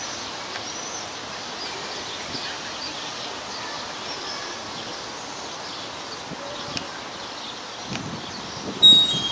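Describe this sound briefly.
Small birds chirping and twittering over a steady hum of outdoor background noise.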